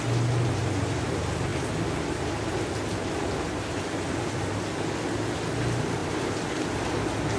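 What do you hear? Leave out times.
Steady, gentle rain falling on roofs and a garden, an even hiss with no breaks.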